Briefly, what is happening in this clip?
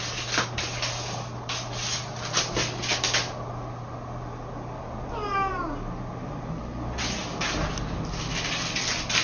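A pocket tissue packet's plastic wrapper crinkling and skidding on a wooden floor in irregular bursts as a cat bats, bites and kicks at it.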